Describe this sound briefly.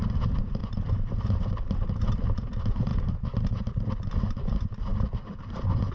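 Wind buffeting the microphone in a steady low rush during a fast downhill run, with a constant stream of small clatters and scrapes.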